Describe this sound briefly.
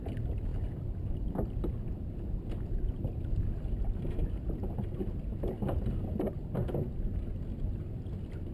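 Steady rumble of wind on the microphone and water rushing along the hull of a Merit 25 sailboat under way.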